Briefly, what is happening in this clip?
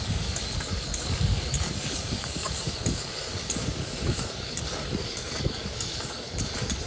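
Chopped onions frying in a steel kadai on a portable LPG stove: a steady sizzle and burner hiss, with a steel spatula clicking and scraping against the pan. Gusty wind rumbles on the microphone underneath.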